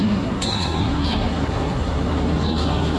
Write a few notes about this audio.
A Saturday afternoon in Berlin-Kreuzberg